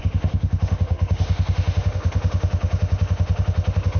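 Engine idling steadily with an even low beat of about ten pulses a second.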